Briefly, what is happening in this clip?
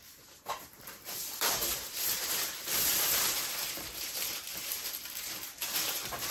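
Irregular rustling, scraping and knocking as canvases are handled and worked on.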